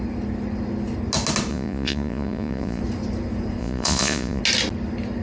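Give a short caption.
Spoons clinking against a glass mixing bowl while boiled potatoes are mashed and spices are added: a few sharp clinks, some in quick clusters, with fainter ticks later, over a steady low hum.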